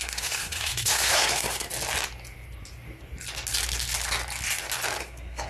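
Foil trading-card pack wrapper being torn open and crinkled by hand, in two spells of crackly rustling: the louder one about a second in, a second from about three to five seconds in.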